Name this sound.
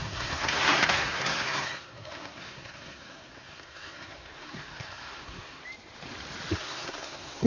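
skis on snow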